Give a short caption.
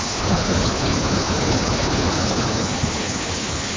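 Waterfall close by.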